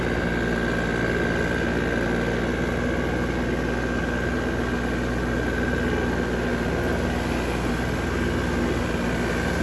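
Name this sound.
tractor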